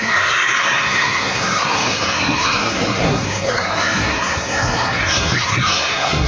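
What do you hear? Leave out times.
Many children shouting, shrieking and chattering at play together, a continuous din of overlapping high-pitched voices in an indoor soft play area.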